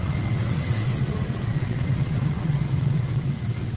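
Steady low mechanical rumble, like a motor running, with an even hiss over it.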